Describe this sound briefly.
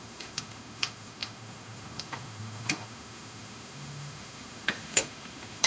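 Wooden spoon clicking and scraping against a wok as soft tofu and noodles are stirred into broth, over a faint steady simmer.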